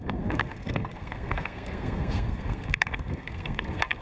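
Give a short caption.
Mountain bike descending a dirt trail at speed: a steady rumble of wind buffeting the microphone and tyres running over dirt and stones, broken by many sharp rattles and knocks from the bike jolting over bumps.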